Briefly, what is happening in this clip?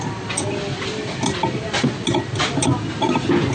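Irregular light clicks and knocks from hands working on a twin-tub washing machine's gearbox and drive-belt assembly.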